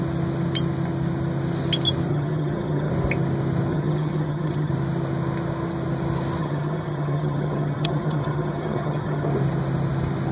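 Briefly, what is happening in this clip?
A steady low mechanical hum, like a motor running.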